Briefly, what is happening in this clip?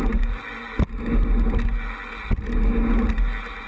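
Loud, steady rush of wind buffeting the microphone of a camera riding on a moving BMX bike, with rumble from the tyres on the track. The rush drops away briefly several times.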